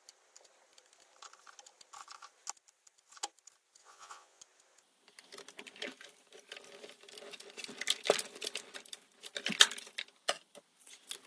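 Crafting handling sounds at a die-cutting machine: a clear plastic cutting plate and a strip of varnished cardstock being lifted and peeled off metal cutting dies, with crinkling paper and small clicks. Faint and sparse at first, busier from about five seconds in.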